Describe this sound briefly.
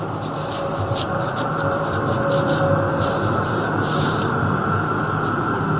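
Hands rubbing and pressing down paper card stock, with paper sliding and rustling in short scratchy strokes.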